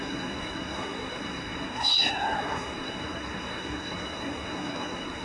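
A Munchkin kitten meowing once, about one and a half seconds in: a short call that falls in pitch.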